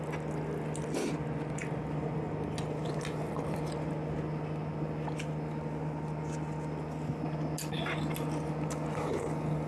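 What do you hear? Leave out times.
Close-up eating sounds of a man chewing and biting on boiled chicken and its soup, with scattered sharp clicks and taps. A steady low hum runs underneath.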